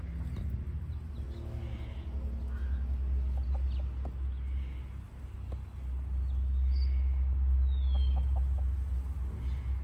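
Buff Orpington × Koekoek hens clucking now and then in short calls, over a steady low rumble.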